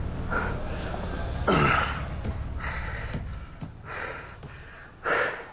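A man's heavy, laboured breathing: about five gasps roughly a second apart, one near one and a half seconds in with a groaning fall in pitch. A low rumble underneath fades out about halfway through.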